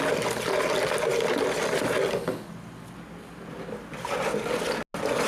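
Wooden spoon stirring water with dissolved yeast and sugar in a plastic bowl: liquid sloshing and the spoon scraping and knocking against the bowl, with a brief pause about two and a half seconds in.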